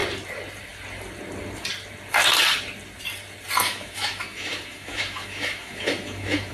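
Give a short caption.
Close-up eating sounds of someone eating a spicy Thai mushroom salad by hand: soft wet chewing, lip smacks and finger licking as a string of faint clicks.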